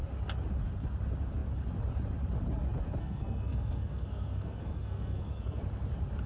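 Fishing boat's engine running with a steady low rumble, with a single sharp click about half a second in.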